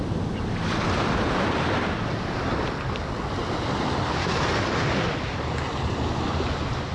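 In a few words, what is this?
surf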